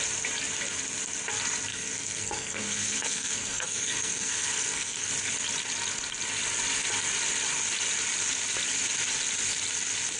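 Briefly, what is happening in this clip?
Chopped garlic sizzling in hot oil in a stainless steel pot while a wooden spoon stirs it.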